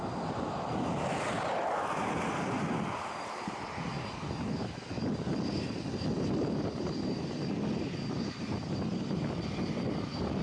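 Airbus A319 airliner's jet engines on final approach, a rough steady rumble that swells loudest about one to two seconds in, with a thin high whine from about halfway through.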